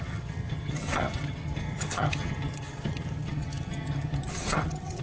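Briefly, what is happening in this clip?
Chef's knife slicing a white onion on an end-grain wooden cutting board.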